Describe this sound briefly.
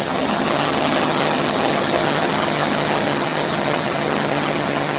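Ocean surf breaking on a beach: a continuous, even rushing noise with no pauses.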